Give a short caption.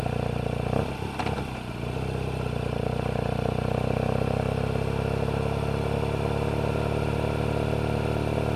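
BMW R nineT Urban G/S's boxer twin engine running under way, heard from the rider's seat.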